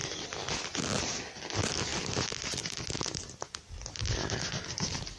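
Irregular crinkling and rustling with small clicks and knocks: footsteps and shuffling on a crumpled protective floor sheet while the camera is carried around.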